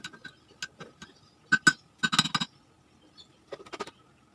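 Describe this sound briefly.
A small plastic scoop stirring coffee in a ceramic mug, tapping and clicking against the sides in irregular bursts.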